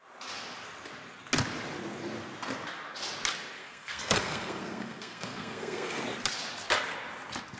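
Skateboard wheels rolling over ramps, broken by about five sharp board impacts from pops and landings, the first about one and a half seconds in and the last near seven seconds.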